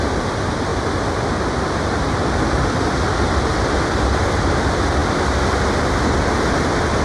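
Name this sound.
ocean waves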